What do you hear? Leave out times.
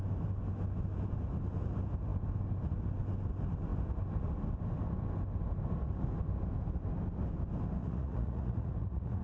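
Vehicle engine and road noise from a car driving steadily along a road, a constant low hum with no change in pace.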